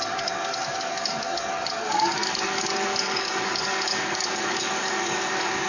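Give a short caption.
Metal lathe running with its cutting tool taking a cut on a rusty steel part in the chuck: a steady high whine over a crackle of chips coming off.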